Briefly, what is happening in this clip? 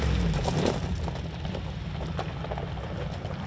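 Mercedes-AMG G63's twin-turbo V8 engine pulling off-road, its note rising and falling several times as the driver gets on and off the throttle, with tyres running over loose gravel.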